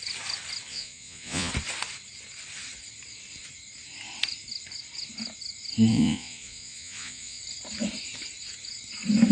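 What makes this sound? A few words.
insects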